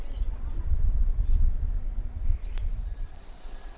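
Outdoor street ambience: a low, uneven rumble with a few faint high chirps in the first half second.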